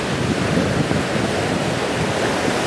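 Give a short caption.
Ocean surf rushing steadily on a beach, with wind buffeting the microphone.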